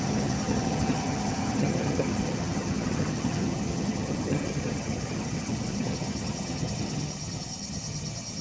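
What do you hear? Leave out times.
Passenger coaches of a loco-hauled train rolling past close by.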